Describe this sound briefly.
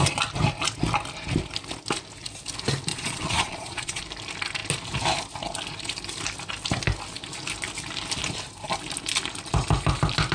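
Thick egusi soup simmering in a pot, with irregular plops and pops over a low bubbling.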